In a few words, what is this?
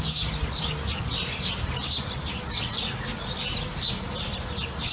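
bird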